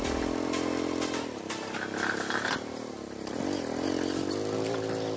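Small motorcycle engine running while riding a rough dirt track, its pitch rising and falling with the throttle, easing off for a moment about two seconds in before picking up again.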